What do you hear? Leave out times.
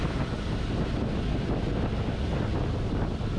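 Pontoon boat's outboard motor running under way, mixed with wind buffeting the microphone and water churning in the wake.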